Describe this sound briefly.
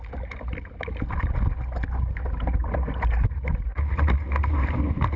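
Water rushing and splashing against a kiteboard as it planes across choppy sea, with wind buffeting the action camera's microphone.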